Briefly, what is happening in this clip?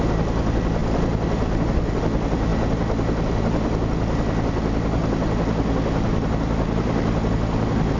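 Bell UH-1 Huey helicopter running on the ground, its turbine and two-bladed main rotor going steadily with a fast, even rotor chop.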